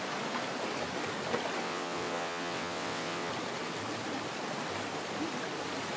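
Shallow rocky stream rushing steadily over stones in small rapids.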